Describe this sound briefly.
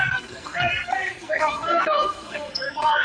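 Indistinct voices in a basketball gym, players and spectators talking and calling out with no words made out.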